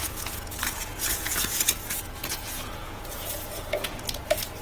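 Rustling of packaging and parts being handled, with scattered light clicks and taps.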